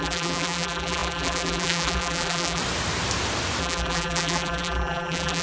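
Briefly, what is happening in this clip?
Heavy rain pouring onto an asphalt parking lot, a steady hiss of drops splashing on the wet pavement.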